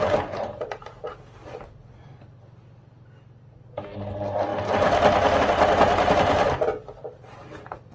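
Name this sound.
sewing machine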